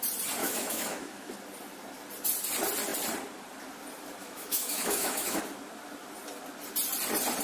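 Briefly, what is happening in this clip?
Automatic cardboard partition assembly machine running its cycle.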